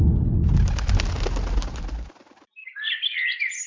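A deep rumble fades out a little over two seconds in. After a brief gap, birds chirp with quick rising and falling whistles until the end.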